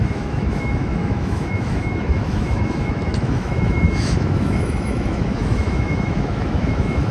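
Steady low rumble of city vehicles, with a brief sharper sound near the middle.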